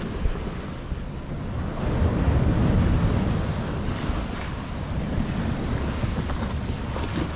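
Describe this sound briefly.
Small Pacific Ocean waves washing up the sand at the water's edge.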